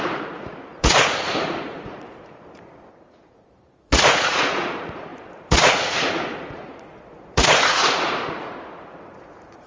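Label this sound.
rifle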